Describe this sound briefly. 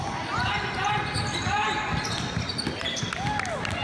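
Basketball game in a large indoor gym: the ball bouncing on the hardwood floor amid the chatter and shouts of players and spectators.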